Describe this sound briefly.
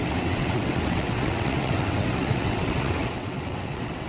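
Rushing water of the Dhuandhar waterfall pouring over rocks.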